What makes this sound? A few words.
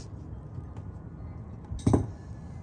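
metal clink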